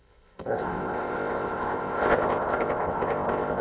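Benchtop drill press switched on about half a second in, its motor and chuck then running steadily with a steady whine; the sound grows louder about two seconds in.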